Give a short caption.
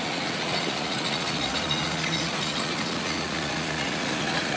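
Steady, even background noise of distant road traffic with no distinct events.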